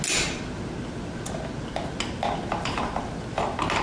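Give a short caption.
Scattered small clicks and taps of hands fitting an ebike display into its plastic handlebar mount.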